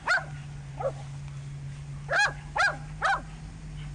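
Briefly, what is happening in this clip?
A small dog barking in quick clusters of two or three, about ten sharp yaps in all, each rising and falling in pitch, while it stands in the water looking at a ball floating out of reach.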